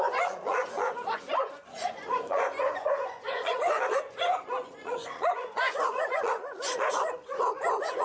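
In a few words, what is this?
dog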